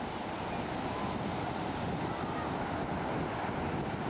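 Ocean surf washing and breaking in a steady rush of white water.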